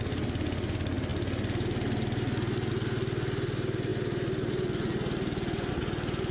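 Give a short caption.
The 10 hp Kohler K241 single-cylinder engine of a 1972 Gravely Commercial 10A walk-behind tractor, running steadily under load as it drives the snowblower attachment through snow.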